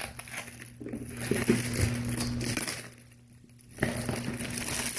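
Aluminium foil wrapping crinkling as hands press and peel it, in uneven bursts with a pause of about a second past the middle, growing louder near the end.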